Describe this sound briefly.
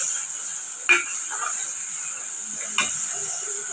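Chopped onion, garlic and ginger frying in hot oil in a metal pot, a steady sizzle, with irregular clinks and scrapes of a steel spoon stirring against the pot.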